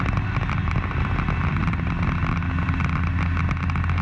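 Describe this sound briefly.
Open-wheel race car's engine running hard at high revs, heard onboard, its pitch dipping sharply a few times and climbing back as the driver changes gear.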